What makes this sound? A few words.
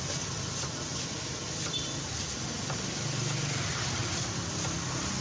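gas burner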